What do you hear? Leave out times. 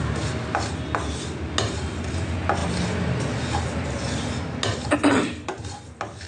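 A wooden spatula stirs and scrapes whole fennel, cumin, fenugreek and mustard seeds dry-roasting in a non-stick pan: a dry rustle with scattered light clicks over a low steady hum.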